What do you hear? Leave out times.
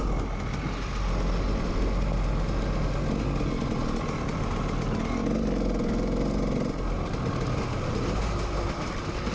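2011 KTM 300 two-stroke single-cylinder dirt bike engine running under way on a trail ride, its pitch wavering as the throttle works.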